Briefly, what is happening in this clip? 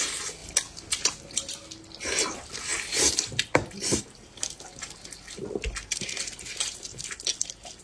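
Wet eating sounds of braised beef ribs being eaten off the bone: irregular chewing, lip smacks and slurps, with the bone end sucked on.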